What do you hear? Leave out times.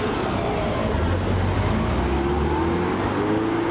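Porsche 968's four-cylinder engine accelerating away from a standstill, its pitch rising as it revs up.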